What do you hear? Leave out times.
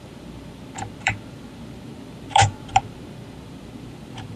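Irregular clicking of computer input devices.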